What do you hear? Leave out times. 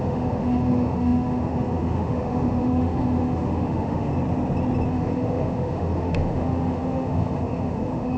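MAZ Zubr truck crane under way, a steady drone of its diesel engine and road noise with a constant low hum.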